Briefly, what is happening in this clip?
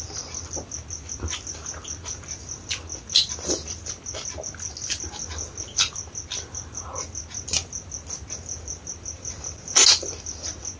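Close-up eating sounds: quiet chewing and wet mouth clicks.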